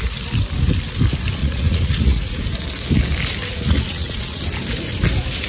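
Steady rain falling on wet stone paving, an even hiss with irregular low rumbles underneath.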